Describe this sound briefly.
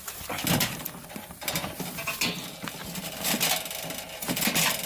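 Irregular knocks, clatter and rustling from gear and a handheld camera being moved about.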